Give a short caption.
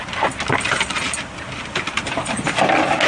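Shetland sheepdogs' paws and claws clicking and scuffling on wooden deck boards as they run and play, in irregular taps.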